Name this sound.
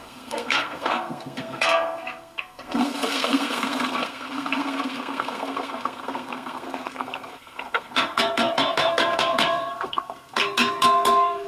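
cookware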